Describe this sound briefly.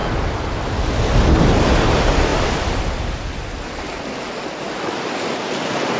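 Ocean waves surging on a rocky shore with wind rushing over the microphone.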